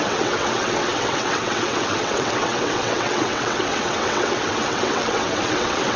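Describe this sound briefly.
Heavy flow of water rushing steadily through a field drainage ditch and culvert opened up by beaver-dam removal.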